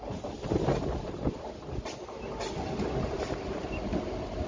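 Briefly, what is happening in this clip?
Riding in a MEMU electric train, heard from an open doorway: wheels knocking irregularly over rail joints over a steady rumble and rush of air as the train runs in along a station platform.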